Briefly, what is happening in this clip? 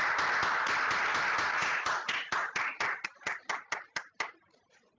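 Audience applauding.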